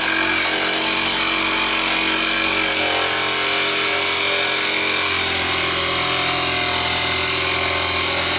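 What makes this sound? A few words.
jigsaw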